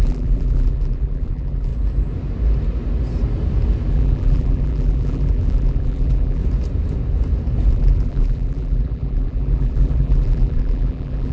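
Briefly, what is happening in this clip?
Car cabin road noise while driving: a steady low rumble of tyres and engine.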